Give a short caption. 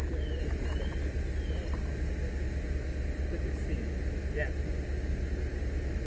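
Steady, unbroken low engine rumble, with faint indistinct voices and a few faint short chirps over it.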